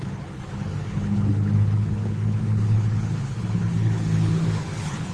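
A low, steady motor hum whose pitch shifts slightly and grows louder about a second in, with one light click about a third of half a second in.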